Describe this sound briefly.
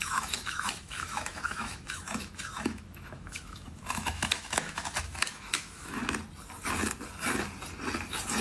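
A person biting into and chewing a slab of frozen purple-flavoured ice: dense, irregular crunching and crackling that keeps going with hardly a break.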